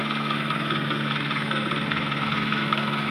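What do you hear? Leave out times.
Diesel engines running steadily as a CAT mini excavator loads sand into a concrete mixer truck.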